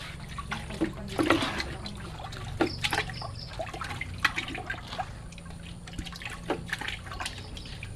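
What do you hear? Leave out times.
Water splashing and trickling in a fish tank in irregular spurts.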